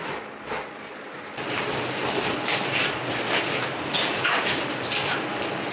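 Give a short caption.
Steel trowel scraping and spreading wet cement mortar on a concrete countertop.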